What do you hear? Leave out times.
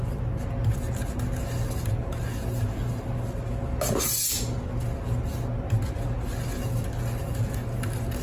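Cake-decorating utensils clinking against dishes and hard surfaces, a handful of short sharp clinks scattered through, some in quick pairs, over a steady low hum.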